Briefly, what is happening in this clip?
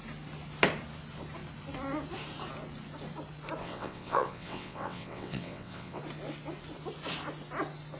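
Litter of young flat-coated retriever puppies making short squeaks and grunts while nursing, scattered irregularly.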